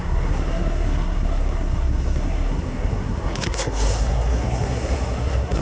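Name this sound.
motorcycle engine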